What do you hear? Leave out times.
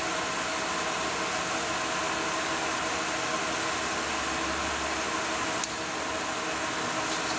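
Monarch 10EE lathe running: the steady hum and whine of its motor-generator drive and turning spindle, several steady tones over a hiss.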